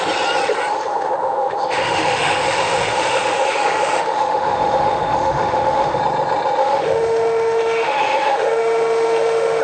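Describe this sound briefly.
Radio-controlled Huina toy dump truck's electric drive whining steadily as it drives over sand.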